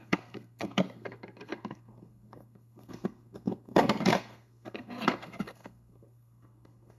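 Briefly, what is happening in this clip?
Handling noise: a run of irregular clicks, scrapes and rustles of hard plastic close to the microphone, as plastic action figures are moved about.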